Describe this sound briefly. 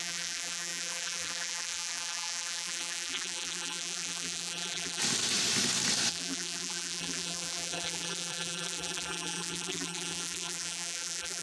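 N-gauge model electric trains running on plastic track: a steady whirring hiss from their small motors and wheels rolling on the rails.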